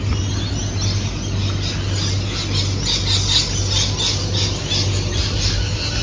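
Many birds calling at once in the surrounding bush: a dense chorus of short, high chirps and squawks that grows busiest in the middle, over a steady low hum.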